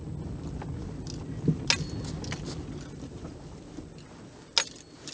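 A 2011 Ford Edge's 3.5-litre V6 idling, heard from inside the cabin as a steady low hum that slowly fades, with a few sharp clicks and rattles about one and a half seconds in and twice near the end.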